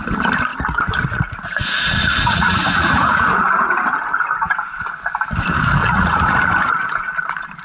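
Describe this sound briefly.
Scuba diver breathing through a regulator underwater.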